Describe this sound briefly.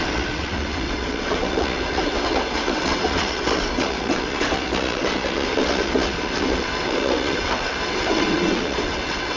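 Freight train of open-top gondola wagons rolling past, a steady rumble with frequent wheel clicks over the rail joints.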